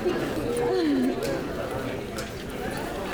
A pause in the Montesquieu auditoire, students are joking everywhere.
Belgium, 11 March 2016